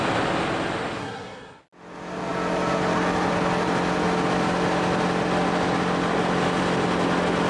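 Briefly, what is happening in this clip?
Steady machinery hum under a broad rush of noise from a docked cruise ship's onboard machinery.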